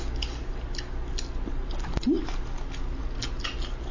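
Close-miked chewing and wet mouth clicks and smacks of people eating chicken curry and rice with their hands, with a short hummed "mm" about two seconds in.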